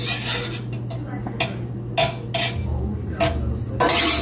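A utensil scraping and clinking against a stainless steel pan as melting margarine is stirred: a handful of short, irregular strokes, the longest about three and a half seconds in, over a low steady hum.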